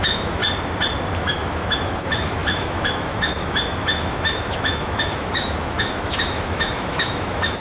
Seriema bird on early (sunny) morning in the interior of Minas Gerais, Brazil.